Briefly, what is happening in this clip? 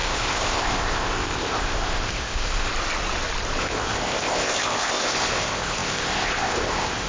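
Strong wind buffeting the microphone over small waves washing against jetty rocks.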